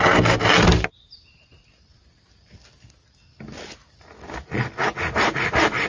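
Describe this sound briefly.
Hand saw cutting bamboo with quick, even back-and-forth strokes.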